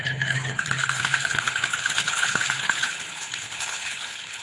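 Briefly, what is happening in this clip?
Many small plastic marbles rolling and clattering down wooden and plastic marble-run tracks, a dense rattle of fine clicks.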